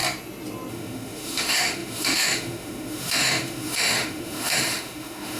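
Kitchen knife chopping a peeled apple into cubes on a cutting board: a handful of short, separate knocks of the blade against the board at an uneven pace.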